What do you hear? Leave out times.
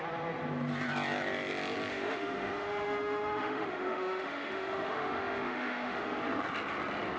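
Race car engines at full throttle, each pitch climbing under acceleration and dropping sharply at every upshift, as several cars pass one after another.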